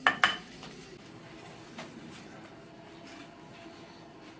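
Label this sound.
tongs and chip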